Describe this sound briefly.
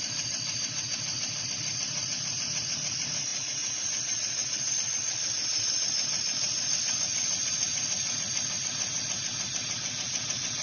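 Heavy-duty automatic pattern sewing machine stitching through thick layered webbing: a steady, fast run of needle strokes.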